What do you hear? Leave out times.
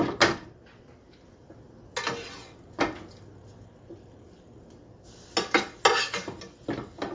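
Slotted spoon scraping and clinking against a frying pan and tapping on bowls in irregular clatters with short pauses, as boiled papaya cubes are scooped out of the pan.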